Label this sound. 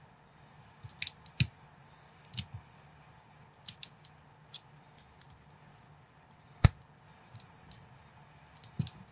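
lego bricks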